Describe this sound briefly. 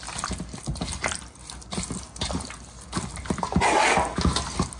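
Irregular dripping with small clicks and taps, and a few louder knocks.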